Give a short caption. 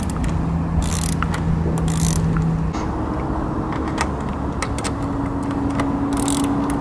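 Ratchet spanner with a socket clicking in short bursts, again and again, as it tightens the nuts holding mudguard stays to a bicycle's rear axle plate, over a faint steady hum.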